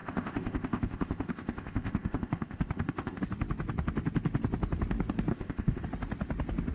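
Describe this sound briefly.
Robinson R44 Clipper II piston-engined helicopter in flight, heard from inside the cabin: a steady, fast chop of the rotor blades over the drone of the engine.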